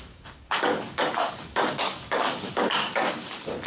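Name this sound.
table tennis ball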